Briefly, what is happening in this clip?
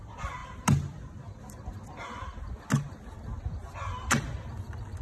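A hatchet chopping into a rotten log.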